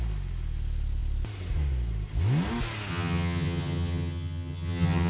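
Exhaust of a Porsche 911 Turbo S (991.2) and its 3.8-litre twin-turbo flat-six, revved at a standstill in three quick blips: one right at the start, one about halfway and one near the end, each rising sharply in pitch and settling back down.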